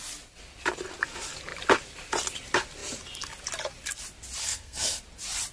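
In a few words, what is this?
paintbrush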